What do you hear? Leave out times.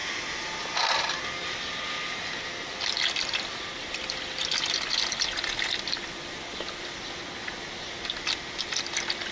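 Transmission fluid draining from the drain-plug hole into a drain pan during a fluid change: a faint pour and splatter with scattered small clicks.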